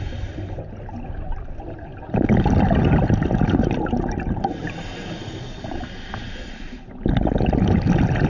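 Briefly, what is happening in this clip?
Scuba diver breathing through a regulator underwater.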